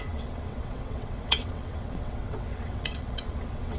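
Metal spoon clinking against a glass bowl while broth is spooned out: two clear, ringing clinks about a second and a half apart, then a couple of lighter taps near the end, over a steady low hum.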